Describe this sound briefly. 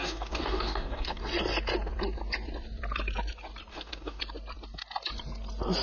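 Close-miked chewing of cooked sea snail meat: wet mouth sounds with many small irregular clicks and smacks as the meat is bitten and chewed.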